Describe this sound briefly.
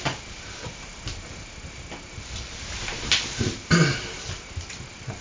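Soft rustling and a few light knocks as a person shifts and moves close by.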